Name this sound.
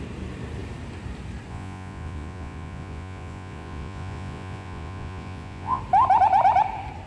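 car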